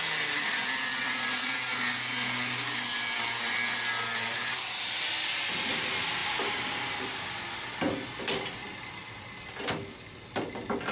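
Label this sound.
angle grinder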